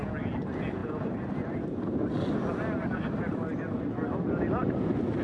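A car engine running as the car drives and slides through a loose dirt course, with wind on the microphone and people talking in the background.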